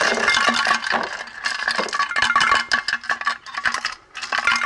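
Nuts and bolts rattling inside a small metal lawnmower gas tank as it is shaken upside down, some dropping out and clinking into a plastic tray. They are the loose hardware used to scour rust from inside the tank. A rapid, dense clatter with a brief lull about four seconds in.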